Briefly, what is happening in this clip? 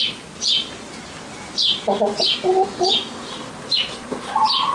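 Hens clucking and calling in irregular bouts, with a quick run of clucks and some longer drawn-out calls.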